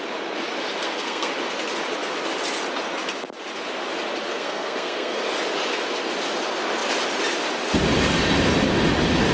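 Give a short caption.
Union Pacific manifest freight train's cars rolling past, wheels clicking over the rail joints.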